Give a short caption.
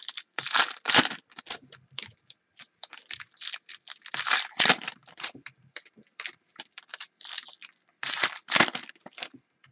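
Stacks of trading cards handled and squared on a wooden tabletop.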